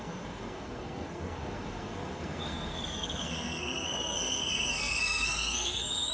Breiter Gang. Kranaufrichtung, 7.8.2009
Hamburg, Germany